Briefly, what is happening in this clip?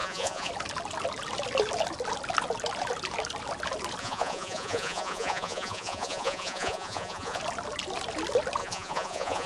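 A brook babbling: water trickling and gurgling steadily, with many quick little gurgles.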